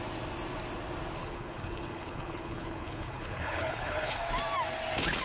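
Car cabin road noise while driving on a highway: tyres and engine with a steady hum. About five seconds in, a sudden loud bang breaks in.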